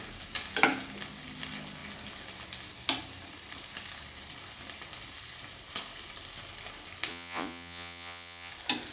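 Beef pieces sizzling steadily as they fry, with a plastic spoon stirring vegetables in an enamel skillet and knocking against it in several sharp clicks.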